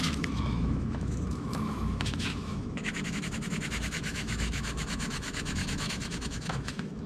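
Pencil scratching on paper in quick back-and-forth shading strokes, a fine, even rasp that is most regular in the second half.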